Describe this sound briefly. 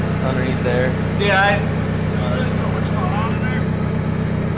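A steady low machine hum.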